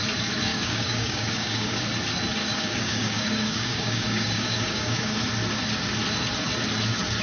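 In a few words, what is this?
water tap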